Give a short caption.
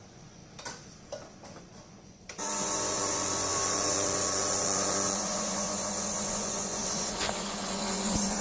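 Sage Barista Express espresso machine starting up suddenly, a steady pump hum with a strong hiss over it, after a few light clinks of crockery.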